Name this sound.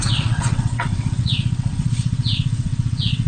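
engine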